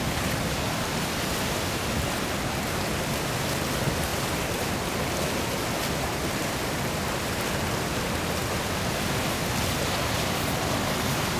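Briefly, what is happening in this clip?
Swollen floodwater rushing past in a steady, even wash of water noise.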